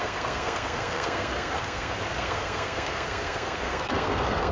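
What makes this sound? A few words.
rain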